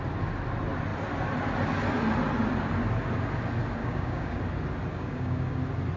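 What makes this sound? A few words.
ambient noise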